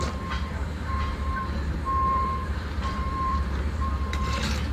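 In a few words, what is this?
reversing alarm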